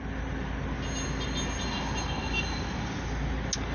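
Hummer H3's engine running steadily, a low hum heard from inside the cabin, with a short sharp click near the end.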